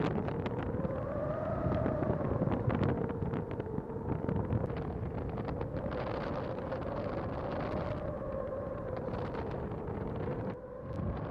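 Strong wind rushing over the microphone high on a frosted steel lattice mast, with a whistling tone under it that slowly wavers up and down in pitch.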